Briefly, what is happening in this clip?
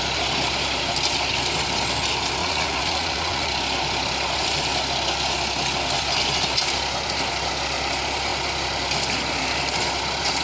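Sonalika tractor's diesel engine running steadily under load while it pulls a Jaswant rotavator through the soil, the tiller's blades churning the earth.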